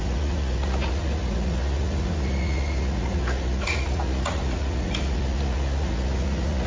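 A steady low electrical hum, with three light clicks a little past the middle.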